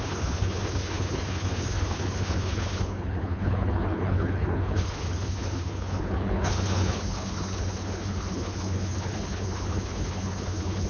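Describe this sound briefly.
Gravity-feed automotive paint spray gun hissing steadily as it lays down a coat of paint, over a steady low hum.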